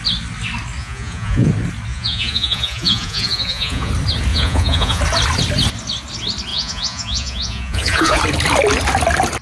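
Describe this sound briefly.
Small songbirds singing: quick runs of high chirping notes, one after another with short gaps.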